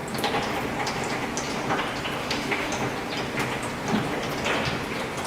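Water draining from wet tissue-paper pulp through a mesh screen into a bowl below: faint, irregular drips and small patters.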